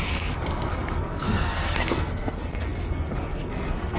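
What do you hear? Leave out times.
Footsteps crunching on a gravel and rock breakwall, a few irregular steps, over a steady low rumble.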